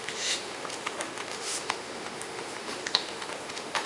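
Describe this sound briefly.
Baby capuchin monkey suckling formula from a bottle nipple: faint, irregular small clicks and smacks of its mouth.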